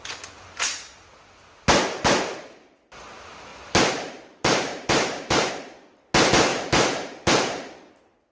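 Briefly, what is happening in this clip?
Steyr AUG A3 M1 rifle firing 5.56 NATO on semi-automatic. It fires single shots and quick strings of several shots in a row, with pauses between groups, and each shot trails off in an echo.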